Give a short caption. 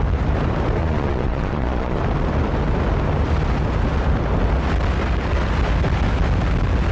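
Wind buffeting the microphone of a motorcycle at road speed, a steady rumble, mixed with the Honda CB150F's engine running.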